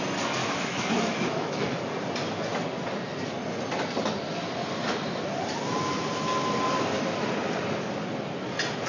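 Engine assembly line running: a steady din of conveyors and machinery with scattered metallic clicks and clanks, and a brief rising whine about five and a half seconds in.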